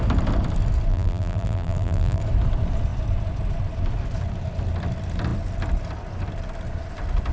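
The loose lower edge of a recumbent trike's windshield knocking and rattling against its mount while riding, over steady wind and road rumble; the bottom of the windshield is not yet damped.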